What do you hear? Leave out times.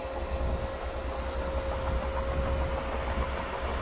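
Heavy diesel earthmoving machinery running.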